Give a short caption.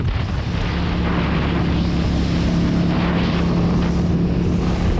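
Motorcycle riding along at speed: engine running under heavy wind rush on the microphone.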